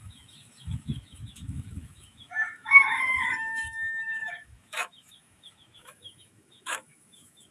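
A rooster crowing once: a call of about two seconds held at a steady pitch, ending a little lower, after a couple of seconds of soft low bumps. Two sharp clicks follow later.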